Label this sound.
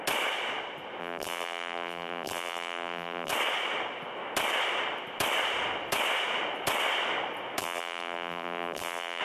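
pistol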